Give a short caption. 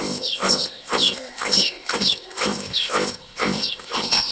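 A goat being milked by hand into a metal pot: short squirts of milk striking the pot.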